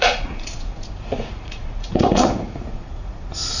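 Dice and miniatures being handled on a tabletop gaming mat: a sharp click just after the start, a few softer knocks, and a brief rattle near the end.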